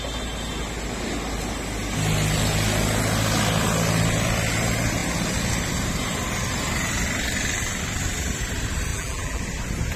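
A motor vehicle's engine running over a steady rushing noise. It gets louder about one and a half seconds in, with a low steady hum for a few seconds.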